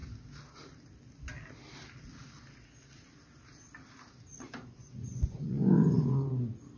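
Dog giving one low, drawn-out growl, about a second and a half long, starting about four and a half seconds in. Before it there are only faint clicks and rustling.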